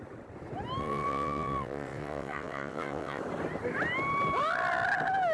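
Wind buffeting the microphone and water rushing as a banana boat is towed fast over the sea, with riders letting out long high-pitched yells, one about half a second in and several overlapping near the end.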